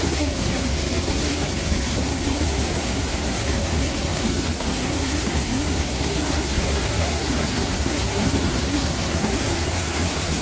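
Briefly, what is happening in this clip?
Rain-swollen waterfall on a monsoon stream pouring hard over rocks into a pool: a loud, steady rush of water.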